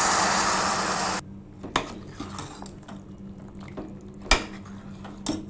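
Tamarind juice poured into a hot pan of okra: a loud, steady rush of liquid that stops abruptly about a second in. Then a spoon stirs the okra, with a few sharp clinks against the steel pan.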